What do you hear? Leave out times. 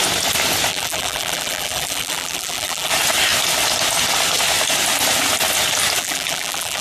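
Battered spinach pakoras deep-frying in hot oil in a frying pan.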